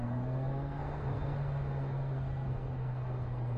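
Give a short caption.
Motorcycle engine on the move with its pitch rising as it accelerates. After a cut, another motorcycle rides in traffic with wind and road noise, its engine rising and falling slightly.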